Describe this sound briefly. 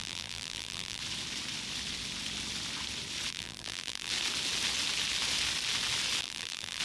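Floor fountain's water jets splashing onto wet paving stones, a steady spatter whose level drops and swells several times.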